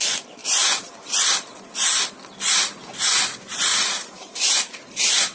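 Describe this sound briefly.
A hand-held straw broom sweeping a dusty concrete surface.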